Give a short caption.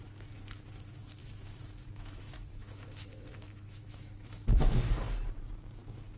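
Hands crushing and squeezing crumbled gym chalk: a dry crunching and crumbling.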